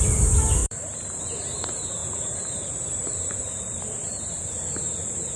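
Steady high-pitched drone of insects in chorus. Low wind rumble on the microphone cuts off abruptly about half a second in.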